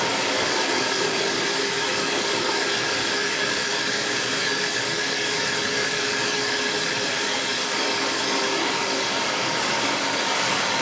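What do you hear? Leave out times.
Vacmaster VQ607SFD stainless steel wet/dry vacuum with a 3-peak-horsepower motor, running steadily while its hose sucks water up out of a bucket. The motor noise stays even throughout, with a faint hum that wavers slightly in pitch.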